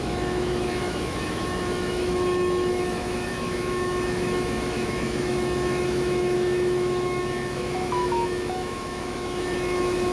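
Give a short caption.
Container ship engine-room machinery running: a steady drone with several fixed whining tones over it.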